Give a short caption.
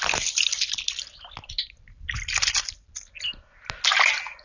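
Wet mud squelching and muddy water splashing in short, separate bursts as carp are grabbed by hand and live fish move in a metal basin of water.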